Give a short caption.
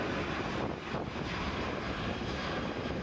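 Boeing 737's twin jet engines at takeoff thrust during the takeoff roll: a loud, continuous roar.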